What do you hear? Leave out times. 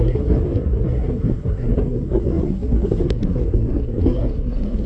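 Wind buffeting an action camera's microphone.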